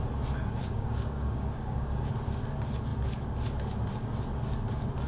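Shaving brush working lather onto the face: a quick run of soft, scratchy bristle strokes on skin and stubble, over a low steady hum.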